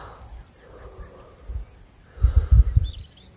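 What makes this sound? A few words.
outdoor ambience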